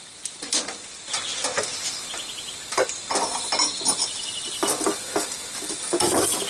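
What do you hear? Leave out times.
Scattered sharp metallic clinks and knocks as a steel needle roller bearing and a suspension arm are handled on a workbench and the bearing is set into the arm's bore by hand.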